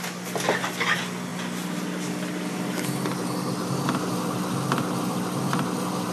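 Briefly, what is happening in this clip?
A 40-watt Full Spectrum Engineering CO2 laser cutter raster engraving over a steady machine hum. The laser head's motors drive it back and forth in a regular shuttling pattern.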